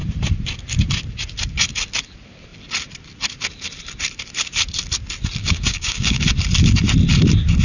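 Knife point slitting open an aluminium foil parcel, the foil crackling and tearing in a quick, irregular run of small ticks.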